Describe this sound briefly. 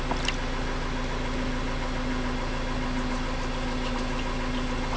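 Steady hum of an engine idling.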